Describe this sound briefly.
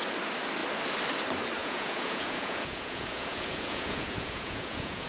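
Steady rushing noise, with a few light clicks and knocks from handling food and utensils.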